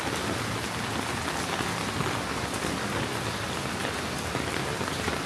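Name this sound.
rain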